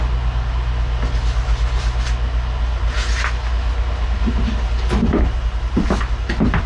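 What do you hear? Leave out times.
Rummaging through a storage crate for a record.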